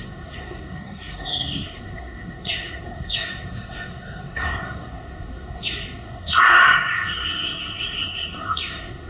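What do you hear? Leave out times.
Winter dawn chorus of many forest birds, mostly faint: short repeated calls and descending whistled notes overlap.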